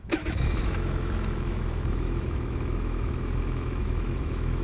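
2018 Ski-Doo XRS 850 Renegade's two-stroke engine starting up about a second in, then running steadily at low revs.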